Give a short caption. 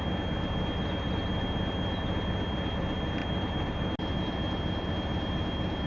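Idling railway locomotives.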